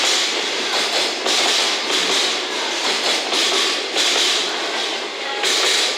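Container flat wagons of a freight train rolling past at close range, their wheels clattering in surges every second or so on a steady rumble of rolling noise, easing off near the end as the last wagons go by.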